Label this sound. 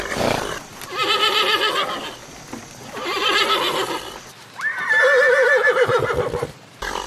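kitten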